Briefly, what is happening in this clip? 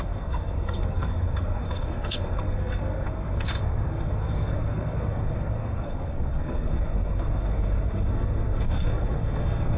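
Volvo FH truck's engine running with a steady low rumble, heard from inside the cab.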